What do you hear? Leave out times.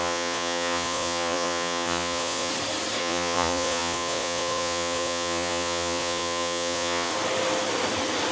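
Kiwi 4105 stick vacuum cleaner running steadily as it is pushed over a rug.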